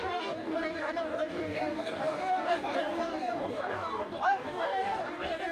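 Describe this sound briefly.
A packed crowd of protesters and police talking and shouting over one another: a loud, unbroken babble of many voices in an uproar.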